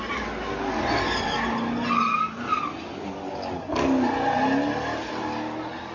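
Car doing donuts: tyres squealing and skidding as the engine revs. A sharp crack about four seconds in.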